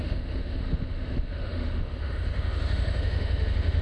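Motorcycle engine running steadily while riding at low speed, with a continuous low rumble of wind and road noise on the onboard microphone.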